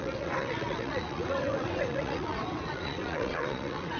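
Indistinct voices of several people talking, over a steady background rush of noise.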